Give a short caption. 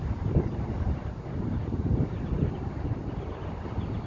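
Wind buffeting the microphone in gusts.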